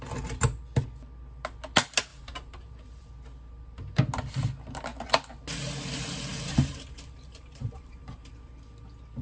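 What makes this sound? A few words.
knife chopping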